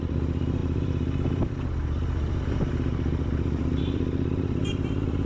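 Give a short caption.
Royal Enfield Interceptor 650's 648 cc parallel-twin engine, fitted with a non-stock exhaust, running under way. Its note climbs and sinks with the throttle, with sudden drops at gear changes several times.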